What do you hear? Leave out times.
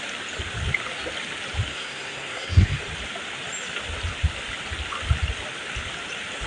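Shallow stream running over rocks: a steady rush and trickle of water.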